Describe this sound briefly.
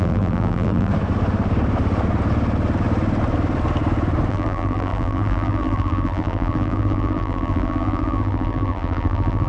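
Adventure motorcycle engine running at low speed, its note shifting a few times with the throttle, over the crunch of tyres rolling on stones and gravel.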